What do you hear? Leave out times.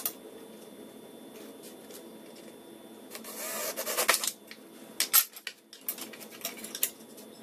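Cordless drill with a letter A bit drilling holes through metal Bimini-top poles in four short runs, with sharp clicks and knocks of the metal tubes being handled between the runs.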